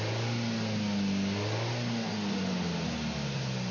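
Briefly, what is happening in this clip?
Toyota MR2 (AW11) engine idling while its cooling system is bled of air through a filler funnel; the engine speed rises and falls slightly.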